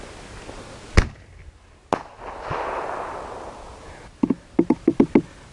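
Consumer artillery shell firing from a mortar tube: a sharp bang about a second in as it launches, a second sharp bang about a second later, then a hiss and a quick run of about eight sharp crackling pops near the end.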